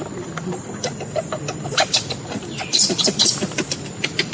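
Dry fallen leaves crackling and rustling under macaques moving over the leaf litter, with a loud cluster of crackles about two seconds in and again about three seconds in. A short falling chirp-like call sounds near three seconds, over a steady high-pitched whine.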